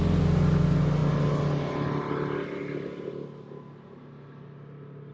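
Boat running on its electric trolling motor at full speed, which is starting to weaken: a steady motor hum with rushing wind and water. It dies away to a low background about three seconds in.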